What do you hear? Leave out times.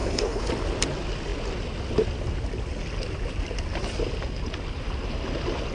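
Small waves lapping against shoreline rocks, under a steady low rumble of wind on the microphone, with a few short clicks.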